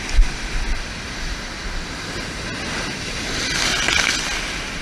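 Ocean surf breaking and washing over wet lava rocks, a steady hiss of water and spray, with a louder crackling splash about four seconds in. A few low thumps on the microphone in the first half-second.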